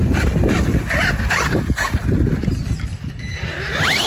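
Losi LMT Grave Digger RC monster truck driven in short throttle bursts: its brushless electric motor whines on and off over the rumble of the tyres on the grass, and near the end the whine rises sharply as the truck accelerates.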